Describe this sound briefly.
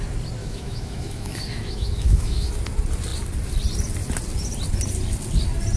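Outdoor cattle-pen ambience: small birds chirping in short high calls throughout, over a low rumble on the phone's microphone.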